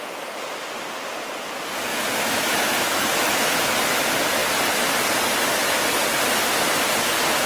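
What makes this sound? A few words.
flowing water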